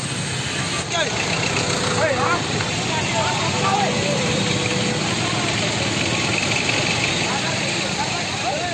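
Street-protest crowd noise: many voices shouting and talking over steady engine noise from motorbikes and traffic idling and moving close by. The noise swells in the middle.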